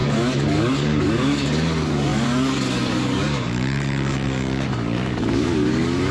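Small trail motorcycle engines running, one revving up and down repeatedly over a steady lower engine drone.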